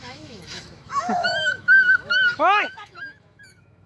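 Puppies whining, a run of high, held whines starting about a second in, ending in a short rising-and-falling yelp near the three-second mark.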